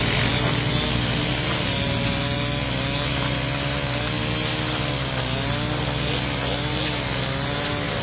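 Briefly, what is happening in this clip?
A small gasoline engine running steadily, its pitch wavering up and down.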